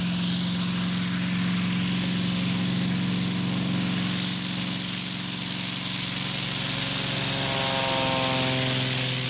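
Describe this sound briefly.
Fletcher FU24-950 agricultural plane's eight-cylinder Lycoming engine and propeller running steadily as it taxis on the ground, with a hiss of propeller wash.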